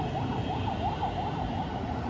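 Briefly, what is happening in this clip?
Busy road traffic passing.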